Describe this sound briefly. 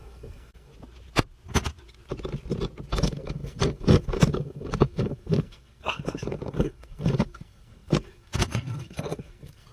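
A brass fitting is threaded by hand onto a water valve.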